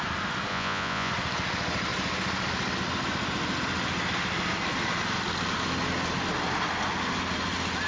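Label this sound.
engine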